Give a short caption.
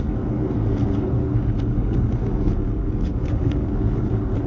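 Road and engine noise of a moving car, picked up inside the cabin, steady and slowly getting louder as the car gathers speed.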